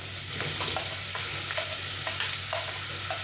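Chopped onions landing in hot oil in a stainless steel pan, sizzling steadily, with scattered light clicks as the pieces are pushed off the plate with a spatula.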